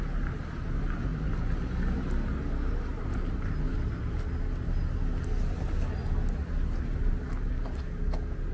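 Street ambience: a steady low rumble of road traffic, with faint scattered clicks.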